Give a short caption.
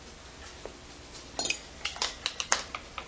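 Light clinks of a metal fork against a ceramic dinner plate.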